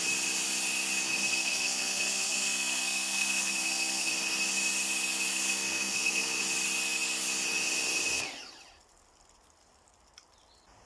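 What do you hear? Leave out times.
Pressure washer running while its jet rinses snow foam off a car bonnet: a steady motor hum with a high whine and a hiss of spraying water.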